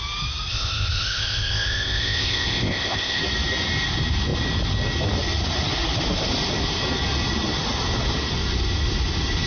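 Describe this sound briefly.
Twin-engine jet airliner spooling up for its takeoff roll.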